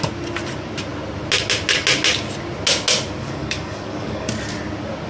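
Plastic spoon knocking and scraping on a plastic plate and bowl rim as chopped onions are tipped into a bowl of boiled chickpeas: a quick run of light clicks about one and a half seconds in, then a few more spaced out.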